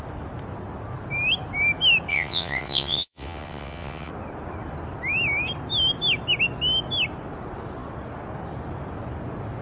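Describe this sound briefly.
Oriental magpie-robin singing.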